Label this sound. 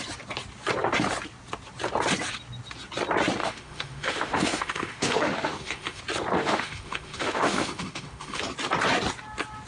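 book pages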